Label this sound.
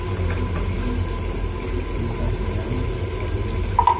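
frying food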